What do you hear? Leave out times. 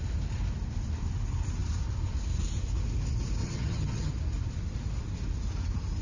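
Freight train of empty intermodal well cars rolling slowly past, a steady low rumble of steel wheels on rail.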